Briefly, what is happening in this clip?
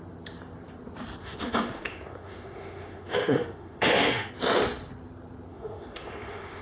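Close-up eating of a seafood boil by hand: small clicks and cracks of shellfish being picked apart, with chewing and mouth sounds.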